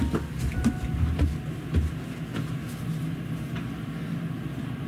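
Interior hum of a stationary electric train with its doors open, a low rumble easing off about two seconds in and then a steady hum remaining. Scattered light clicks and a few faint short beeps sound over it.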